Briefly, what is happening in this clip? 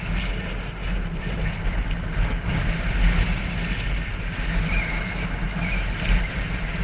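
Motorbike engine running under way, heard from a camera mounted on the moving bike, with steady wind noise on the microphone.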